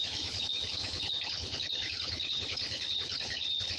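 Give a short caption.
Large belt-driven band saw running and sawing logs.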